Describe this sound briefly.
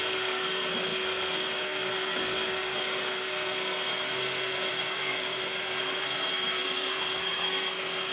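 Steam locomotive (ČSD class 498.1 'Albatros') standing under steam with a steady whining hum.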